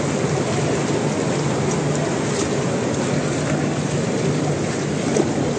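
Steady rushing of rain and muddy floodwater running across a paved road, with faint scattered drop ticks.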